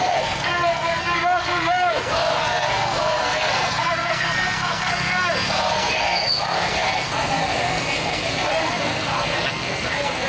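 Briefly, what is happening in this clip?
A street protest crowd chanting and shouting, many voices overlapping, over the low steady hum of motorcycle engines moving with the march.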